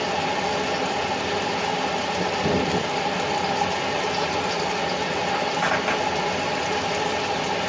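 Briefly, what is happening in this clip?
Steady mechanical hum and hiss in a kitchen while tomatoes and onions cook in a wok.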